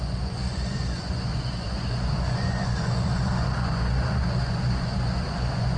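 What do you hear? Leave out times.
Outdoor ambience.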